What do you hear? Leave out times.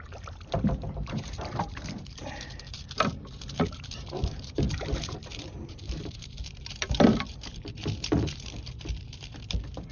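Water splashing and dripping beside a fishing kayak as small jacks are unhooked and released, with scattered knocks and clicks.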